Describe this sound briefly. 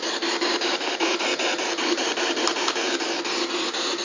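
P-SB7 Spirit Box scanning up the FM band, giving a continuous hiss of radio static through an external speaker, broken by a few brief dropouts.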